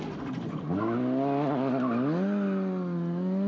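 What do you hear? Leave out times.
VW Polo GTI R5 rally car's 1.6-litre turbocharged four-cylinder accelerating hard on loose gravel.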